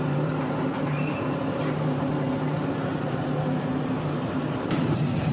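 Sheet-metal roll-forming machine running: a loud, steady mechanical noise with a low hum. There is one sharp click about four and a half seconds in.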